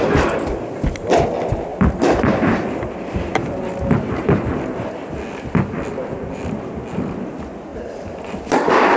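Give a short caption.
Tennis balls struck by rackets and bouncing on an indoor court during a rally: a scattered series of sharp pops.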